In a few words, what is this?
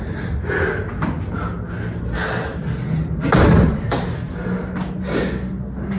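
thud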